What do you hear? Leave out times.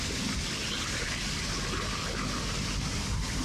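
An intercity coach passing on a wet road: a steady hiss of tyres on wet asphalt with a low engine rumble underneath, along with the general traffic.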